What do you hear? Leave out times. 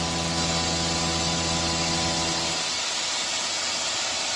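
CNC vertical milling machine cutting steel with an end mill.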